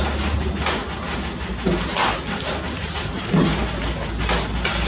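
Small noises from a baby monkey being handled on a lap: a few short clicks and knocks, the sharpest about two seconds in, with a lower thud about three and a half seconds in.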